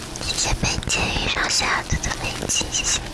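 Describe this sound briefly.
Soft whispering right at an ear-shaped binaural microphone, breathy and close, with a few sharp clicks scattered through it.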